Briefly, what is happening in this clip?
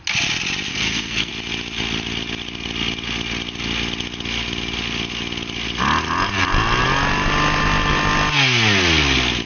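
Small 20 cc two-stroke brush cutter engine with an electric starter. It starts, runs, and its pitch rises and falls as the throttle is opened and released.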